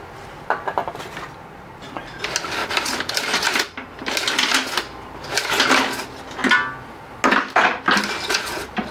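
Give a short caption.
Short hisses of silicone spray going into a stiff Honda GCV160 recoil starter.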